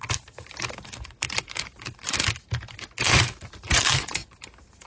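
Thick clear adhesive tape crinkling and crackling under the fingers as it is pressed and squeezed to seal a puffy tape squishy, with sticky tearing-like crackles where the tape grips and lets go. It comes in irregular bursts, the loudest a little past the middle.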